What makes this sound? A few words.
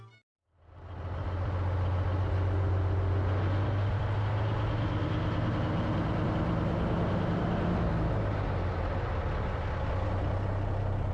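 truck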